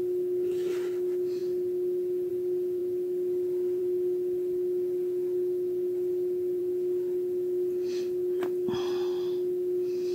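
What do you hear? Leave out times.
A steady, unchanging single-pitched hum. A few faint brief noises come over it.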